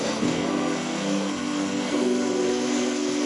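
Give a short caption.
Angle grinder grinding steel: a steady motor whine and grinding hiss, its pitch shifting a few times as the disc is pressed against the metal.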